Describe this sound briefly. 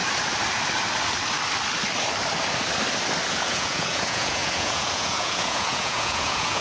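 Heavy rain downpour: a steady, loud rush of hard rain, with runoff water pouring and splashing onto concrete.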